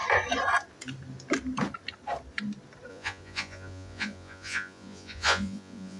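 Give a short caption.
Plastic toy train engines and tenders being handled and set down on a table: scattered clicks, light knocks and rustles of plastic parts.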